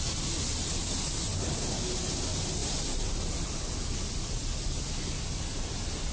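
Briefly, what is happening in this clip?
Compressed-air gravity-feed spray gun hissing steadily as it sprays a coat of primer onto a car body.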